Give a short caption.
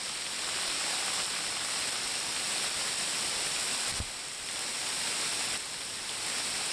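Rainstorm: a steady downpour of warm rain falling on pavement, with a few sharp drip taps close by.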